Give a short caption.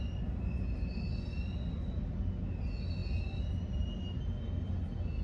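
GO Transit commuter train running, heard from inside a coach: a steady low rumble of the wheels on the rails.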